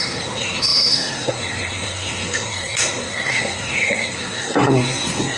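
Insects trilling in short, high bursts over a steady high whine, with light clinks of metal spoons; a sharp click about two and a half seconds in and a short thump about four and a half seconds in.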